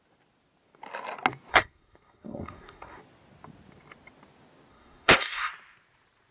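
Ruger Air Hawk break-barrel spring-piston air rifle being cocked and handled, with two sharp clicks about half a second in, then fired once about four and a half seconds in with a loud, sharp crack and a short ringing tail. The shot is dieseling: the pellet skirt was filled with CLP oil, which ignites under the piston's compression.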